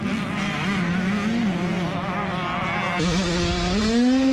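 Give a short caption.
Several motocross bikes racing, their engines revving up and down over one another.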